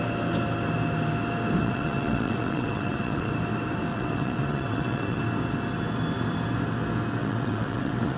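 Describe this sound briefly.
Daegu Metro Line 2 subway train standing at a station platform, its onboard equipment humming steadily with a steady tone.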